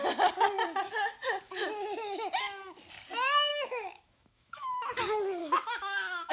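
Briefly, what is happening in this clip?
A baby laughing hard in repeated belly-laugh fits.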